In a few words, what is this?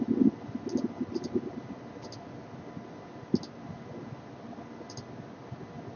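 computer mouse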